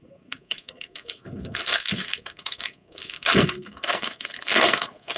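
Foil wrapper of an O-Pee-Chee Platinum hockey card pack crinkling and tearing as it is ripped open by hand. It is a string of rustles starting about half a second in, loudest in the middle and again near the end.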